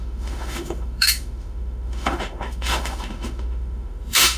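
Small brass scrap fittings clinking and knocking together as they are handled and sorted, with one louder clank about four and a half seconds in.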